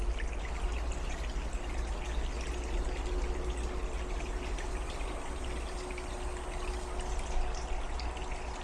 little streamlet omthe side of the city